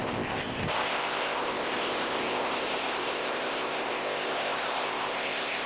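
Loud, steady rush of wind at an aircraft's open jump door in flight, buffeting the microphone. About half a second in, it becomes fuller and brighter and stays that way.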